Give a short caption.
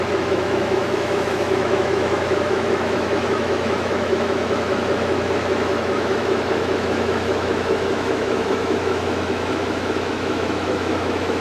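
Cruise ship's engine running steadily underway, a continuous drone with a low hum and a steady mid-pitched tone.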